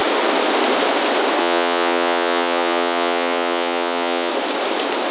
Leaves rustle in the wind
Relaxed athmosphere of rustling leaves in the wind in a forest. Recorded during a short walk.
nature, trees, wind, rustles, leaves, tree, forest, birds, field-recording